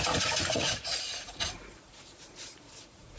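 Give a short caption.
Paintbrush scrubbing and dragging on canvas.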